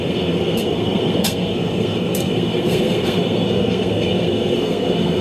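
Gas forge burner running steadily with a thin high whistle, and several light metal clinks as a piece of leaf spring steel is handled near the anvil.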